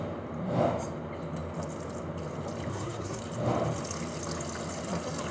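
Lidded pot cooking on a gas stove: a steady rushing, bubbling noise, with two louder swells about one second and three and a half seconds in.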